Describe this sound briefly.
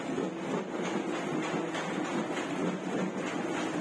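A steady, loud engine running at a constant pace, with a dense rumble and no clear beat.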